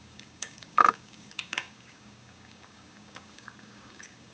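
A Norfolk terrier crunching dry kibble: four short, sharp crunches in the first two seconds, the loudest about a second in.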